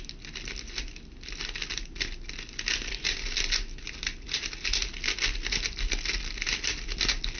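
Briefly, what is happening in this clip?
GAN 11 M Pro 3x3 speedcube turned fast by hand: a dense, rapid run of plastic clicks and clacks from the layers.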